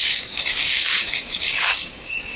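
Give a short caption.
Angle grinder running with a thin steady whine, its abrasive disc grinding rust and steel off a hammer head in many short scraping passes.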